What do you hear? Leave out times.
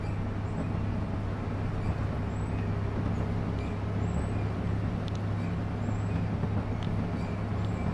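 Interior sound of a Volvo B7RLE bus under way: its six-cylinder diesel runs with a steady low hum, and small rattles come from the saloon.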